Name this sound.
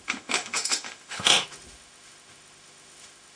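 metal hardware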